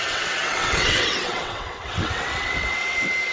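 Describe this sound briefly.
EGO battery power head with its bristle brush attachment running: a steady high electric whine, wavering and dipping in pitch as the spinning bristles sweep sand and grit off the pavement, over a hiss of flying debris.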